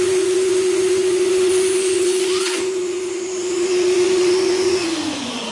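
Vacuum-powered suction turbine drive of a 3D-printed mini lathe running: a rush of sucked air with a steady whine. About five seconds in the whine slides down in pitch and the sound fades as the turbine winds down.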